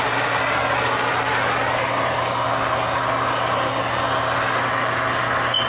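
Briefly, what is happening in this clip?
Handheld plumbing gas torch heating a sweated copper pipe fitting for soldering.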